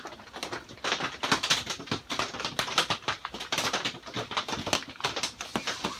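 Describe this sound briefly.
Rain drumming on a greenhouse's corrugated plastic roof panels: a steady, dense crackle of many small drop impacts.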